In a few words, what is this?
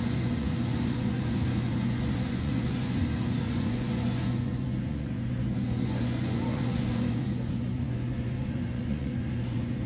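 machine hum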